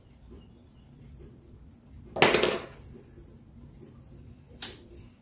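A tobacco pipe being lit with a lighter: quiet room tone, broken by a short rushing burst about two and a half seconds in and one sharp click about four and a half seconds in.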